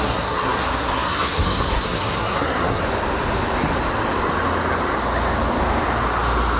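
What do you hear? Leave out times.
Distant jet engines of an Airbus A330F freighter running on the ground, heard as a steady, dense rumble and hiss mixed with storm noise.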